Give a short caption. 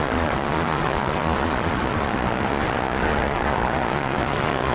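Road traffic at a city junction.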